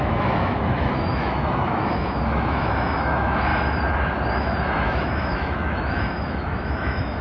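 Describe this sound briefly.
Jet engines of an Embraer E-Jet regional airliner passing low overhead on final approach.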